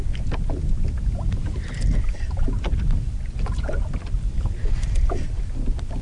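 Small waves lapping against a fishing boat's hull, with a low wind rumble on the microphone and scattered light knocks.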